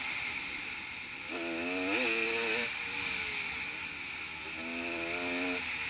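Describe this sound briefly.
Enduro dirt bike engine heard onboard, its pitch rising and falling as the throttle is worked over the trail, over a steady hiss.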